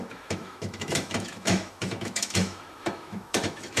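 A string of irregular sharp metallic clicks from snips gripping and twisting the aluminium lugs on a fridge evaporator that hold the defrost heater, the jaws knocking against the lugs and fins.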